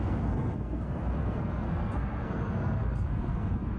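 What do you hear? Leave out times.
Steady road traffic noise: a constant low rumble and hiss with no single vehicle standing out.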